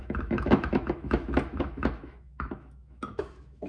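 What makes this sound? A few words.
spoon on glass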